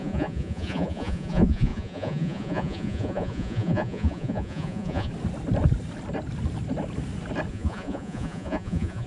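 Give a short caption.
Fishing kayak under way at trolling pace: water lapping against the hull with wind on the microphone, and frequent small knocks and clicks.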